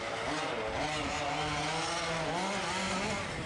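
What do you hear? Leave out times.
Small two-stroke petrol engines of large-scale radio-controlled rally cars revving up and down, several engines at once, pitch rising and falling with each throttle change.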